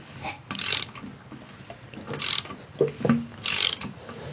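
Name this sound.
ratchet wrench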